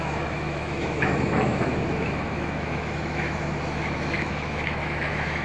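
A heavy engine running steadily with a low, even drone, with a few faint metallic knocks from work on the steel deck.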